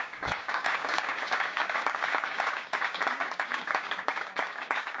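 Live audience applauding, a dense patter of many hands clapping that dies away near the end.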